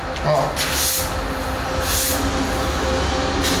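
Three brief rubbing swipes across a dusty, freshly sanded plaster render wall, showing loose dust still coming off it, over a steady low background rumble.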